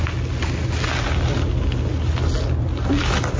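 Plastic bubble wrap rustling and crinkling as it is handled and pulled out of a cardboard box, with scattered small clicks.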